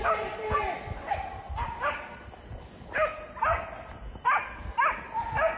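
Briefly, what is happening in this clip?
Hunting dogs giving chase through the brush.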